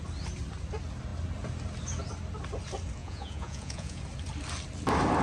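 Chickens clucking, with small birds chirping, over a steady low rumble. About five seconds in, a much louder rushing noise starts abruptly.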